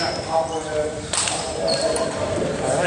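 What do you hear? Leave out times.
Echoing players' voices in a gymnasium, with a basketball bouncing on the hardwood floor and a couple of short high sneaker squeaks.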